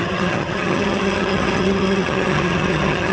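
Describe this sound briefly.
DJI Phantom quadcopter's electric motors and propellers whining in flight, heard close up from the camera mounted on the drone.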